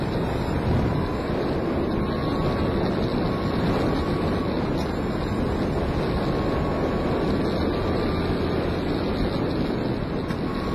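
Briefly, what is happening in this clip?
Go-kart engine running hard on track, heard onboard through heavy wind noise on the microphone.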